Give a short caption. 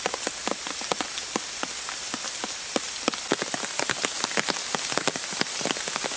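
Rain falling in a forest: a steady hiss with many scattered, irregular drop hits on leaves and the forest floor.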